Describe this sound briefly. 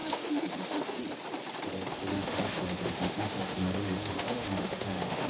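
Heavy rain mixed with hail pelting pavement and parked cars: a steady hiss full of small ticks of impacts.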